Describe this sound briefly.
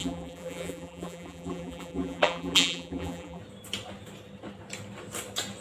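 Close-up eating sounds of people eating by hand: chewing and lip smacks in short, irregular clicks.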